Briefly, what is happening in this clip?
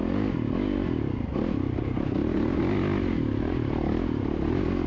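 Yamaha YZ450FX dirt bike's single-cylinder four-stroke engine, heard from on the bike, revving up and down with the throttle as it rides a rough dirt trail.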